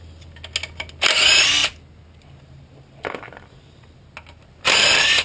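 A power tool on a socket extension running in short bursts of about half a second, twice, with a brief weaker burst in between, as it loosens the oil pan bolts on a VQ35DE engine. Small clicks of the tool and socket fall between the bursts.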